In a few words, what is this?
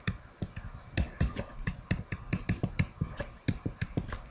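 stylus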